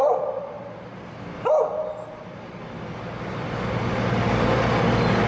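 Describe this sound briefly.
Beagle barking in about six short, sharp barks, a demand bark for food.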